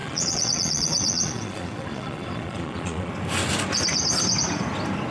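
A bird singing a fast trill of high, evenly repeated chirps, about ten notes a second, twice: a longer run near the start and a shorter one about four seconds in, over faint outdoor background noise.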